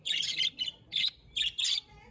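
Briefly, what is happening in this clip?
A flock of budgerigars chirping and chattering.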